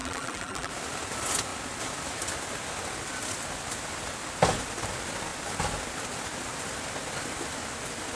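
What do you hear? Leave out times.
Steady rain falling, a continuous hiss, with a few sharp knocks.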